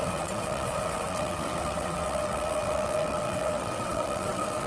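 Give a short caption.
Automatic carpet washing machine running.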